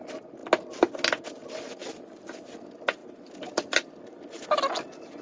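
A knife cutting into a rubbery casting mold as it is split and pulled apart: scattered sharp clicks and crackles, with a short rough tearing scrape about four and a half seconds in.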